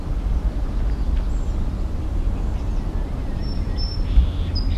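Steady low background hum with scattered short, high, bird-like chirps and whistles, several of them clustered from about three and a half to four and a half seconds in.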